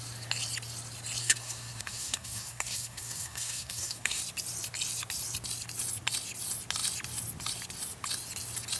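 A bare utility-knife blade scraping old varnish off a wooden boat's transom in quick back-and-forth strokes, each stroke a short, sharp scratch, several a second.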